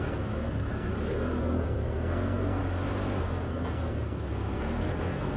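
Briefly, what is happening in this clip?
4x4 ATV engine running hard on a rough dirt trail, its revs rising and falling with the throttle, over a steady low drone.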